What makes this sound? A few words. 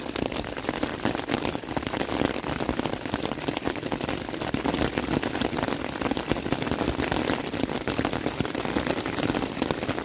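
rain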